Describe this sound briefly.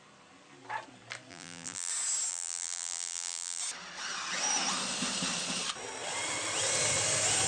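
Belt grinder sanding a wooden knife handle scale, in several runs that start and stop abruptly.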